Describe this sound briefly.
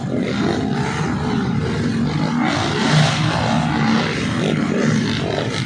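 Several dirt bike engines running and revving together, their pitch rising and falling as the bikes ride the track.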